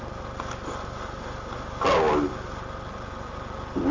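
A steady low hum with a fast, even pulse, like a small motor or fan. About halfway through it is broken by a short, louder voice-like sound that falls in pitch.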